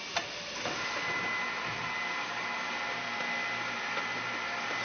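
A machine running steadily, a whir with an even high-pitched whine that starts about a second in.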